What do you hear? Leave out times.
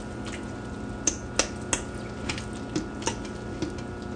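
A fork shredding cooked chicken in a slow cooker's stoneware crock.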